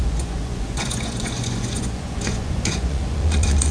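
Electric motor of an old model train locomotive humming under power while the loco barely moves, straining against gears clogged with hair; the hum swells near the start and again about three seconds in, with a few light clicks of fingers on the plastic shell.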